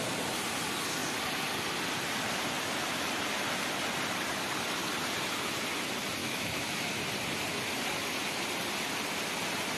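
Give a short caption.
Rain-swollen brown floodwater pouring over a low concrete weir and churning through rapids: a loud, steady rush of water.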